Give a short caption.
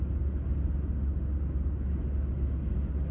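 Steady low rumble of a car at highway speed, road and engine noise heard from inside the cabin.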